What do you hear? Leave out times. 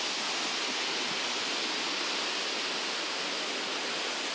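Fukuroda Falls, a large tiered waterfall, rushing with a steady hiss of falling water.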